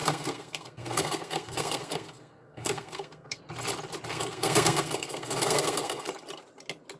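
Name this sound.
sewing machine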